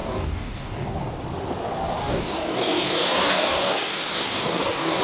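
Mitsubishi Outlander on throttle over an offset mogul with a wheel in the air, heard from inside the cabin: steady engine and drivetrain noise, with a rushing hiss that grows about three seconds in. The car is struggling for traction and barely making progress, its rear wheels spinning.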